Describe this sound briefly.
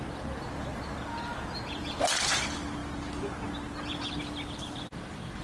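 Driver striking a golf ball off the tee.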